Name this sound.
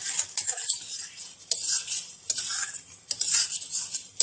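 spatula stirring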